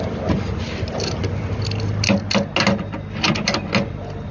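Metal wrench clicking on the brass flare nut as the copper line is tightened onto the air-conditioner outdoor unit's service valve. The clicks come as a quick run, about three or four a second, starting a little before halfway, over a steady low hum.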